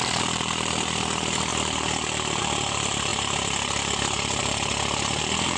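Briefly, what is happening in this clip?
Small engine of a homemade mini tractor running steadily as it pulls a fully loaded trolley, its engine speed dropping and picking back up a few times.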